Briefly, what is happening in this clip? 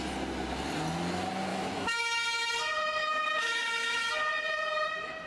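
A police car's engine accelerates.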